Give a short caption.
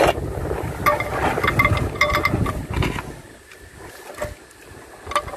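Light metallic clinks and taps of steel planetary gears being slid onto their shafts and seated by hand in an excavator's final-drive hub.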